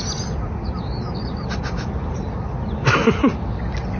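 Common raven giving two short, quick calls close together about three seconds in, over a steady low rumble.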